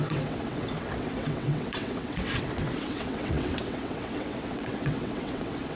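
A few faint, scattered clicks of small steel gun parts being handled: a small flat-blade screwdriver working against a Browning Hi-Power pistol frame while its safety spring is pushed into place. The sharpest click comes about one and a half seconds in.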